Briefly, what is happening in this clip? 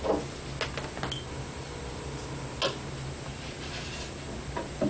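Clicks, taps and light wooden knocks of a screwdriver and hands at the wooden frontrail beneath the keyboard of a c1870 Streicher fortepiano, as the frontrail screws are undone and the rail is loosened.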